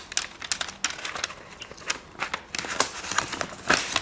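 Paper instruction booklet being handled, its pages turned and rustling, making a run of short, irregular crinkles and crackles.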